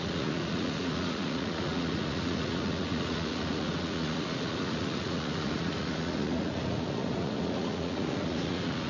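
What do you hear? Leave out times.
High-speed ferry's waterjet drives and engines running at speed: a loud, steady deep roar mixed with the rushing of the churning jet wake at the stern.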